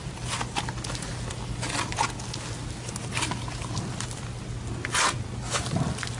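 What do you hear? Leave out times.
Thick slime being squished, folded and stretched by hand, giving irregular sharp pops and clicks as air pockets burst, over a faint continuous crackle.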